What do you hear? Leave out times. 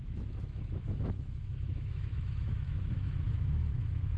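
Motorcycle running at low speed on a dirt road.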